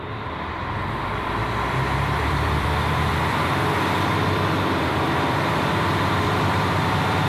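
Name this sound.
truck engine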